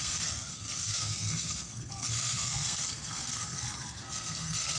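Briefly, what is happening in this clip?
Clear plastic bag crinkling and rustling as it is handled, in several irregular bursts.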